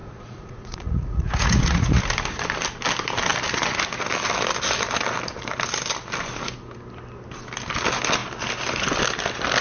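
Paper shopping bag crinkling and rustling as hands pull it open and dig inside. It starts about a second in, with a dull low handling thump at the start, and has short pauses near the middle and the end.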